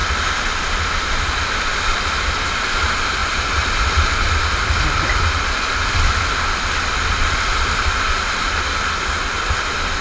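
Whitewater rapids rushing and churning steadily around a raft, with an uneven low rumble underneath.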